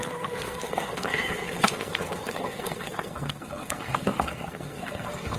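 A pot of braised beef hooves bubbling in its sauce: a steady bubbling with many small pops, and one sharper click about two seconds in.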